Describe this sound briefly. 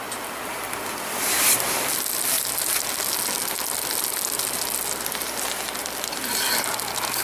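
Butter sizzling in a cast-iron skillet over charcoal.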